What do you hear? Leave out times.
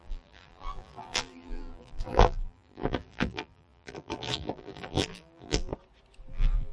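Keys jangling with a run of sharp metallic clicks and knocks: the motorhome's gas locker being unlocked and opened to turn on the gas bottle.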